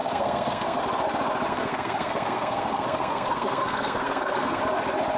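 1963 Bolens Husky 600 lawn tractor's small single-cylinder engine running steadily as the tractor drives along, a rapid, even putter.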